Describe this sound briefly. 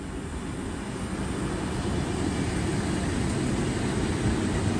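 A pair of Class 90 electric locomotives passing with a container freight train.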